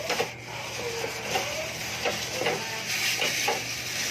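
Irregular clicks and knocks of a high-heeled sandal pumping the cast-iron treadle of a Singer treadle sewing machine, over a steady hiss.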